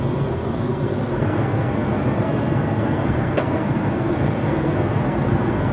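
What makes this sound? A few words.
deep frying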